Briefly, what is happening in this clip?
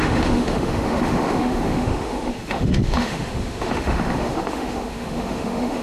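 Mountain bike riding down a rough dirt trail: steady tyre and drivetrain noise with the bike rattling, and several sharp knocks as it hits rocks and roots.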